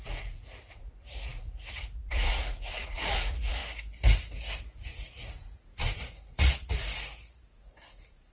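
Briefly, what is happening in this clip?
Stiff piassava broom sweeping snow off a backhoe loader's cab and bodywork.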